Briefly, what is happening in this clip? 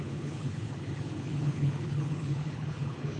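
Vacuum blower of a CNC knife-cutting machine running steadily, a low even drone.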